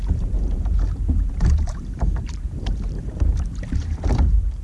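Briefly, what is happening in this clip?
Wind rumbling and buffeting on the microphone of a camera mounted on a sea kayak, with irregular gusty thumps, as the kayak sits on choppy water.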